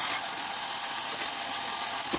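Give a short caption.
Band saw running steadily while cutting a curved rocking-chair piece out of a wooden board.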